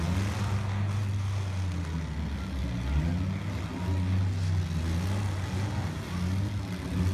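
Demolition derby mid-size stock car engines revving hard, their pitch rising and falling over and over as the cars accelerate and back off on the dirt arena.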